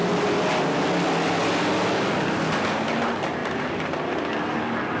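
A pack of dirt-track stock cars racing past together, several V8 engines running hard at once. Their overlapping tones waver up and down over a steady haze of engine and tyre noise.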